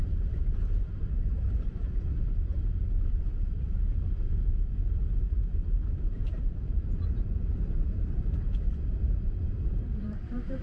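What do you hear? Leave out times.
Steady low rumble inside the cabin of a Boeing 787-8 airliner as it rolls along the runway and taxiways after landing, with engine noise and wheel rumble mixed together.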